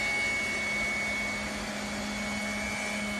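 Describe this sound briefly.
Four-axis CNC wood lathe running, its rotary cutter heads turning wooden workpieces: a steady low hum and a high whine over the noise of cutting.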